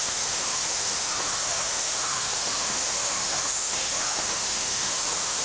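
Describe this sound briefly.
Steady, loud rushing hiss of water flowing through a cave.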